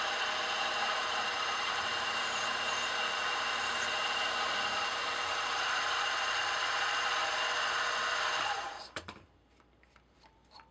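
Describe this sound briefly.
Benchtop mill's spindle motor running steadily with a whine while a 3/32-inch drill bores into a brass cylinder head.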